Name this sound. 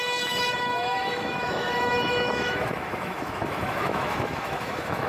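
horn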